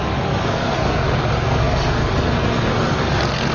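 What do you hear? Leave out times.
A pair of Class 37 diesel locomotives, their English Electric V12 engines working, approaching and growing steadily louder.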